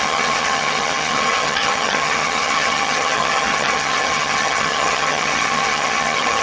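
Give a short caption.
A wrench turning the forcing bolt of a wheel hub puller to draw the stator out of a compressor housing, with about six short sharp metallic clicks, over a steady loud hissing roar.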